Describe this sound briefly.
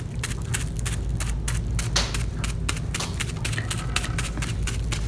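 Folded bubble wrap loaded with paint being dabbed repeatedly onto paper lying on a table.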